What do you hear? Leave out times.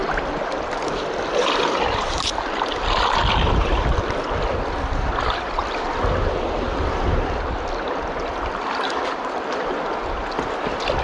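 River water flowing and lapping against a rocky bank, with wind buffeting the microphone in low rumbling gusts.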